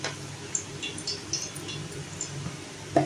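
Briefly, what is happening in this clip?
Hands mixing raw chicken drumsticks with spice powders and ginger-garlic paste in a bowl to marinate them: irregular short clicks and soft wet handling sounds.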